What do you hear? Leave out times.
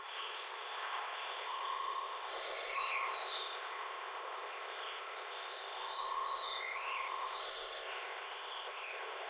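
White-capped redstart (white-capped water redstart) calling.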